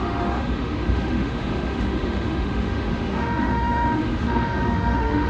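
Siemens light-rail trolley running along the track with a steady rumble. A brief multi-tone warning toot sounds at the very start, and from just past halfway a steady multi-tone warning sound comes in long pulses of about a second each.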